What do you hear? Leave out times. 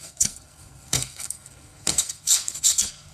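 Cold Steel Bushman knife chopping into 1/2-inch plywood.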